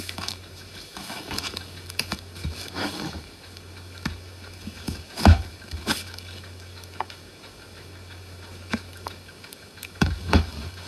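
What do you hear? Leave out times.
Packaging of a Blu-ray box set being torn open and handled.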